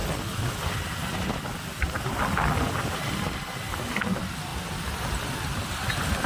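Wind buffeting the microphone over the low rumble of motorcycles on the move, with a few brief knocks.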